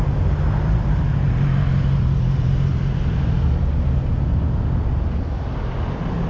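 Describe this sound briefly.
City street traffic: motor vehicles running close by.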